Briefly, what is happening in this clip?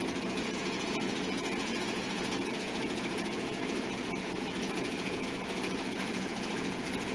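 Motor-driven molino grinding mill running steadily while chiles and other mole ingredients are ground into paste.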